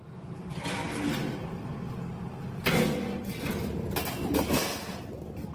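Steel frame and sheet metal being handled: a steady rumble with irregular knocks and clanks, the loudest about three seconds in and again near the end.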